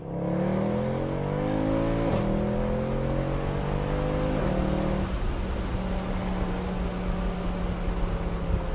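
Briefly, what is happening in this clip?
Mercedes-AMG M156 6.2-litre naturally aspirated V8, with its secondary cats and resonators deleted, heard from inside the cabin under hard acceleration.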